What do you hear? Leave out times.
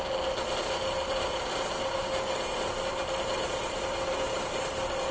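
Harbor Freight horizontal metal-cutting bandsaw blade cutting through a mild steel bar under coolant: a steady rasping cut with high ringing tones.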